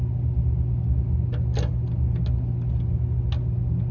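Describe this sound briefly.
Small clicks and taps of metal and ceramic parts as igniters and a flame rod are pushed into a tankless water heater's burner mounting plate: a few single clicks.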